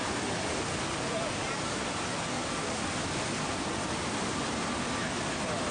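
Steady, even rush of water from a FlowRider sheet-wave machine, pumped in a thick sheet up the ride's padded slope.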